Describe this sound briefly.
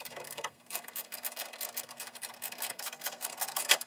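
Ratchet wrench with a 10 mm socket clicking rapidly in quick runs as a headlight mounting bolt is tightened.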